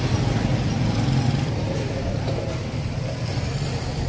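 A steady low mechanical hum under a background of noise.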